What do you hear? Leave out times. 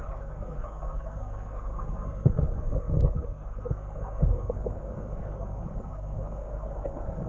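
Steady low hum with scattered short knocks and clicks, as picked up by a camera submerged in koi pond water.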